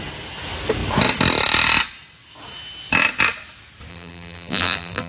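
Pneumatic air hammer fired in short bursts against the cast tabs of a Toyota 7.5-inch clamshell differential case, knocking the case halves apart off their locating dowels. About six or seven short blasts, the longest about half a second near one and a half seconds in, with quiet gaps between.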